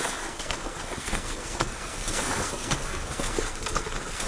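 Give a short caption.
Sea water rushing and splashing along the hull of a surfski paddled at speed through choppy waves, with wind buffeting the microphone.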